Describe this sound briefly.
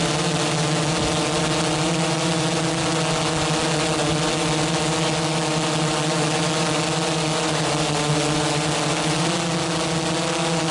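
Small remotely piloted aircraft's (drone's) motors and propellers humming steadily, heard from its own on-board camera, the pitch wavering slightly a couple of times as it holds and shifts position.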